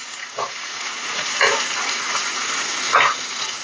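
Diced ham and scrambled egg sizzling in a wok while a wooden spoon stirs and scrapes the stuck bits off the bottom, with a few louder scrapes standing out over the steady sizzle.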